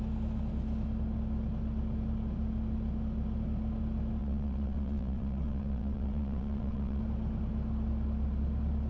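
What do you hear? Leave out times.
A machine's engine running steadily at a low pitch.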